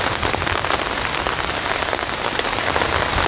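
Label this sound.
rain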